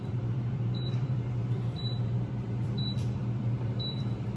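Steady low hum with a faint, short high-pitched pip about once a second.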